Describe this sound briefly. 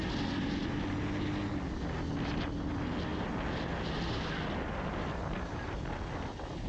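Motorcycle engine running at speed on the road, its pitch rising and falling gently with the throttle, under a steady rush of wind on the microphone.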